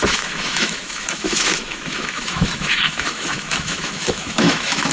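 Rustling and crackling of forest undergrowth with scattered sharp knocks, the loudest about four and a half seconds in.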